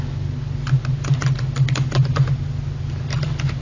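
Typing on a computer keyboard: a quick run of faint key clicks that starts about a second in and stops shortly before the end, over a steady low hum.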